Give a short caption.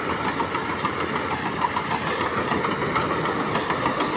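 Shantui crawler bulldozer's diesel engine running steadily under load.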